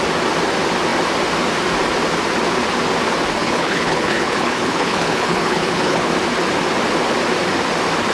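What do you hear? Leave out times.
Steady, even hiss of background noise at a constant level, with no distinct events.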